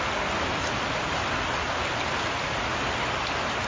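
Steady hiss of water washing along the shoreline, with a few faint clicks.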